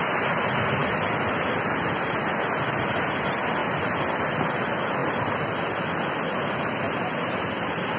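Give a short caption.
Waterfall pouring over rocks: a steady rushing of water that does not let up.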